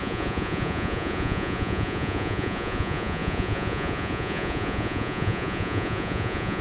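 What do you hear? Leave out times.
Steady interior running noise of a Class 155 diesel multiple unit: the even hum of its underfloor diesel engine under the rumble of the train moving along the rails.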